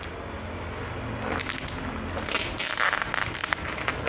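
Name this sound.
bubble wrap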